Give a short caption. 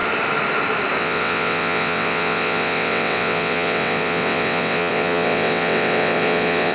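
F-35B Lightning II's F135 turbofan engine whining steadily as the jet taxis past, a loud hiss of jet noise with several high steady tones.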